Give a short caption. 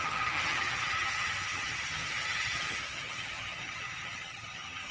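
JCB 3DX backhoe loader's diesel engine running as the machine drives, with a steady whine over the engine note.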